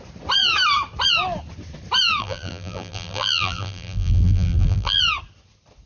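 Herring gulls calling: about six short calls, each sliding down in pitch, two close together near the start and the rest spaced about a second apart. A low rumble joins in over the last second and a half.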